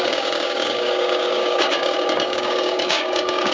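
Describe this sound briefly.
A drill press running steadily with a constant motor hum while its twist bit bores hole after hole through three-quarter-inch plywood, adding a rough scraping of wood being cut. The press is powered through an inverter from an ultracapacitor pack.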